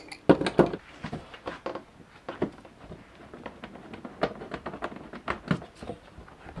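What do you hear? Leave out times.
Boat portlight being handled and taken apart on a wooden workbench: a run of scattered clicks, knocks and light clinks from its frame and fittings.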